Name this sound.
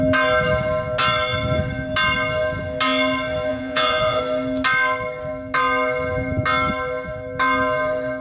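church bell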